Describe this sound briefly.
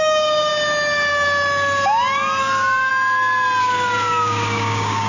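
Emergency-vehicle sirens.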